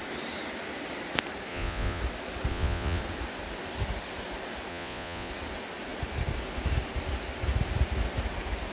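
Outdoor ambience: wind buffeting the microphone in irregular low gusts, stronger in the second half, over a faint steady hiss. One sharp click a little under one and a half seconds in.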